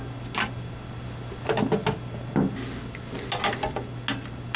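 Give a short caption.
Irregular light clicks and taps of small metal parts being handled and pressed into place as a model steam locomotive's boiler is fitted to its chassis, about ten in all, over a faint steady low hum.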